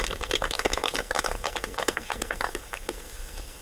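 A small group applauding: scattered hand claps that thin out and stop about three seconds in.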